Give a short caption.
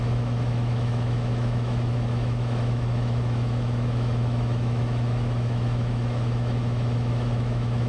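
Cessna 182's six-cylinder piston engine and propeller droning steadily in cruise flight, heard inside the cabin.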